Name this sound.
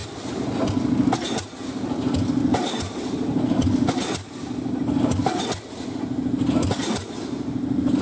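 pile driver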